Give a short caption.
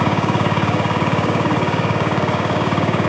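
VST Shakti 130 DI power tiller's single-cylinder diesel engine running steadily under load as its rotary tines puddle flooded paddy mud.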